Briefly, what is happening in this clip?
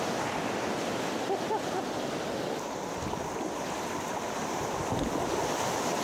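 Whitewater rapids rushing and splashing close around a kayak, heard from a camera on the boat's deck.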